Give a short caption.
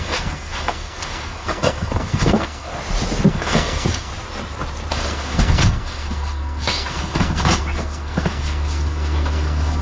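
Knocks, clunks and clatter of things being handled and set down inside a bus cabin, with echoing thumps.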